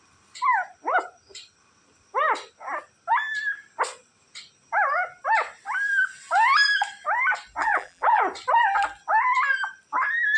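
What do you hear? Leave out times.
Newborn puppies crying: a long run of short, high-pitched whimpering cries, many sliding down in pitch, the sound of puppies searching for their mother.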